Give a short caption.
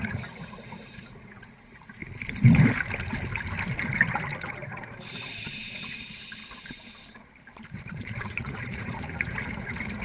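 Scuba diver's breathing heard underwater.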